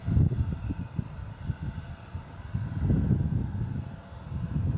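Wind buffeting the microphone in uneven gusts, over the faint steady whine of a Bombardier CRJ regional jet's engines as the jet moves along the ground.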